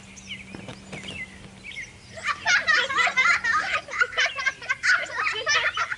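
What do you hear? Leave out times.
Plastic chocolate wrapper crinkling as it is opened.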